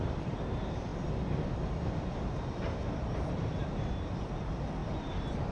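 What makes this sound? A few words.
ambient noise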